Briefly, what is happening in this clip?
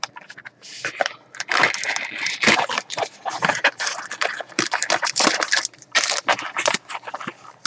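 Foil-wrapped trading-card packs and cards being handled: irregular crinkling and scraping with many small clicks and taps.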